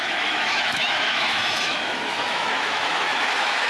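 Stadium crowd noise, a dense steady roar of many voices that swells slightly as a field goal is kicked, with a brief knock about a second in.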